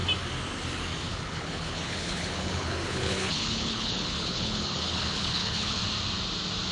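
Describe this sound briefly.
Steady road traffic on a rain-wet road: motorbike and bus engines passing, with tyres hissing on the wet asphalt.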